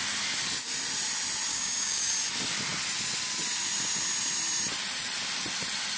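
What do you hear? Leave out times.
Corded electric hand drill running steadily with a high motor whine and hiss as its bit bores down into a wooden knife-handle block.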